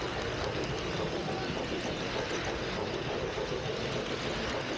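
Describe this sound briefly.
Model train running on a layout track, heard from a car riding in the train: a steady rolling noise of wheels and running gear on the rails.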